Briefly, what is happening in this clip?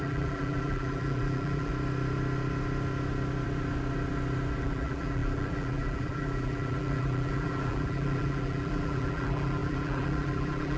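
Honda CBF500 motorcycle's parallel-twin engine running at a steady cruising speed, heard from the rider's seat, its pitch holding even.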